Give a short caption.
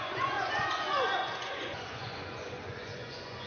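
Basketball being dribbled on a hardwood court.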